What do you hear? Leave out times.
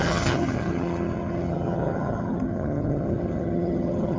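Chevrolet C8 Corvette's V8 accelerating hard from a standing start.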